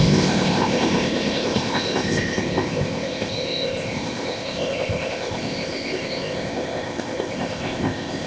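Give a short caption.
Freight train tank cars rolling past: a steady rumble of steel wheels on the rails.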